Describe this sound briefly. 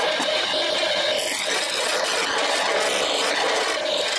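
STD-120 wood lathe running while a hand-held turning chisel cuts the spinning wooden workpiece: a continuous scraping cut with a steady hum from the machine beneath.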